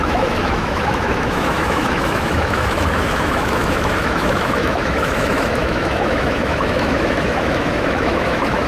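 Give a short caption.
Shallow mountain stream running over smooth rock slabs and spilling through a small chute: a steady, even rush of flowing water.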